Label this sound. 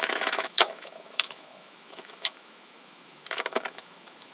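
drill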